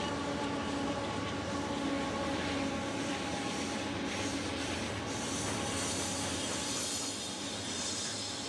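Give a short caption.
CSX coal train passing close by, led by a GE Evolution-series diesel locomotive.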